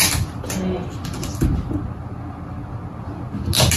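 Two brief rustling, scraping handling sounds of cut-out numbers being pulled off and pressed onto a wall, one at the very start and one just before the end, with quiet room sound between.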